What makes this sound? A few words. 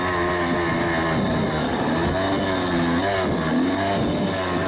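dirt bike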